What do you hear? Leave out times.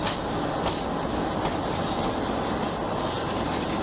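Diesel-hauled train on the move, with steady wheel-on-rail and engine noise.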